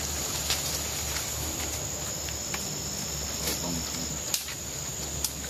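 Steady high-pitched insect drone, with a few sharp crackles of dry leaves and twigs being handled and stepped on.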